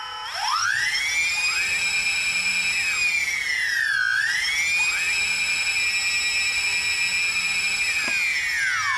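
Drone propeller motors whining in a high, steady chord of several rotors. The pitch rises steeply about half a second in, dips briefly midway, and falls away near the end as the throttle changes.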